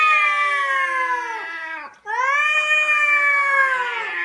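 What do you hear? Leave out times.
Domestic cats yowling in a face-off: long, drawn-out, wavering wails one after another.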